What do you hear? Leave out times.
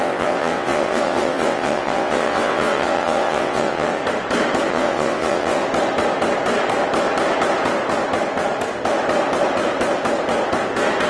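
Anyang self-contained air power hammer running continuously, its ram striking a glowing hot steel bar in a fast, even run of blows, with a metallic ring to each strike.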